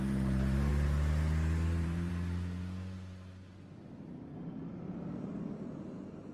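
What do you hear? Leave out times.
A car pulling away.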